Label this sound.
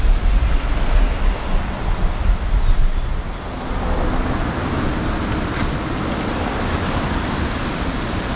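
traffic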